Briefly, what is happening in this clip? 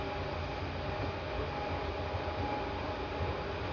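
Seibu 4000 series electric train running at speed, heard from inside the car.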